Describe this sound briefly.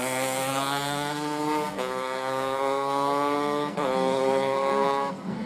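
Small road-racing motorcycle engines revving hard as the bikes accelerate. The pitch climbs through each gear and drops back at every shift, over and over.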